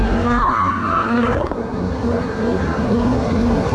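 Bus cabin noise: a steady engine rumble with a constant hum. About half a second in, a short rising whine-like sound, and a sharp knock about one and a half seconds in.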